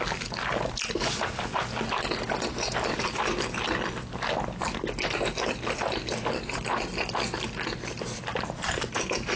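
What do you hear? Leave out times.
Close-miked eating of black-bean-sauce instant noodles with spicy tuna and Spam: a steady run of wet chewing and mouth clicks, with a few louder bites.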